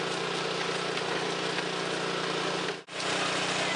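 Concrete mixer running with a steady drone. The sound cuts out for a moment about three seconds in, then carries on unchanged.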